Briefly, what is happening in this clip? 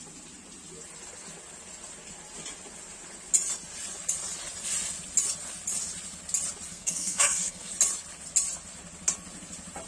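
A metal spatula scraping and clinking against a metal kadai as a cucumber, potato and prawn curry is stirred and sautéed down, over a low sizzle from the pan.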